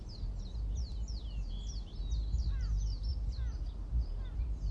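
Many small birds chirping at once: quick, high chirps that sweep downward, with a few lower falling whistles about three seconds in. Under them runs a constant low rumble of wind on the microphone, the loudest sound.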